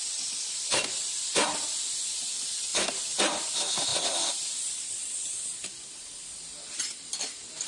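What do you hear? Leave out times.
Pneumatic impact wrench rattling in short bursts as it undoes the bolts around the crankshaft of a Kia Cerato engine block, in two runs of about a dozen bursts each, over a steady high hiss of compressed air.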